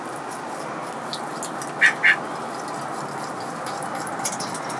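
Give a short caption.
White domestic ducks preening.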